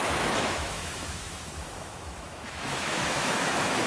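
Ocean surf: two waves washing in, the first ebbing away over the first second or so and the second swelling in near the end.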